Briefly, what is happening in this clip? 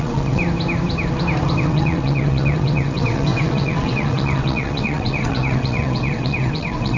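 Honeybee colony humming low and steady in an open hive.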